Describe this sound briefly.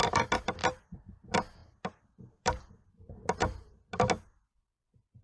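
Footsteps crunching over dry twigs and leaf litter.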